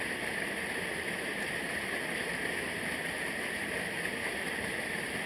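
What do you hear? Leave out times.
Mountain stream rushing over boulders in a small cascade: a steady, unbroken rush of water.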